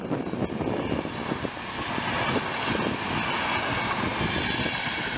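Train hauled by an ÖBB Taurus electric locomotive passing close by: a loud, steady rumble and rush of wheels on rail, with a faint high whine in the middle.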